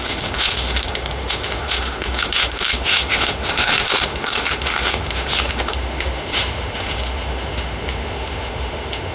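A trading-card flow pack's foil wrapper crinkling and tearing as it is opened: a dense run of sharp crackles for about the first five seconds, then quieter handling.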